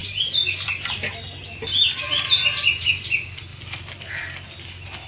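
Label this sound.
birds and dishes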